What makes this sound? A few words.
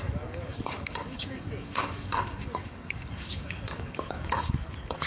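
pickleball paddle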